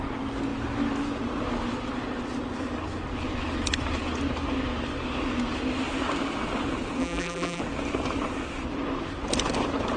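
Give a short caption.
Mountain bike being ridden on a dirt trail, heard from an on-board camera: continuous tyre rolling and wind rush on the microphone.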